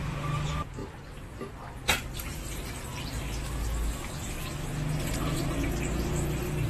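Water dripping and trickling in a concrete well fed by an improvised pipe from a water barrel, faint, over a low steady hum, with a sharp click about two seconds in.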